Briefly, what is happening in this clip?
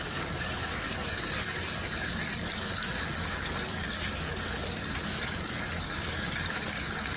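Water running steadily from a bathtub tap into the tub.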